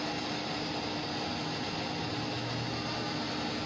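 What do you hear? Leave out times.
Large CNC wood router running steadily with a constant hum, its machining head working a wooden board.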